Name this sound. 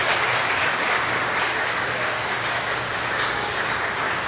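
applause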